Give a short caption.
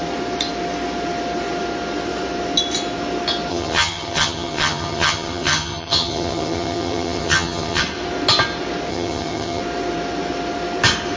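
Hand hammer striking hot steel on an anvil in runs of several quick blows.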